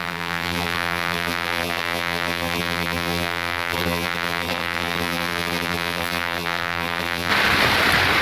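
Heavy rain pouring down in a storm: a dense, steady hiss that grows louder about half a second in, with a faint steady low hum underneath.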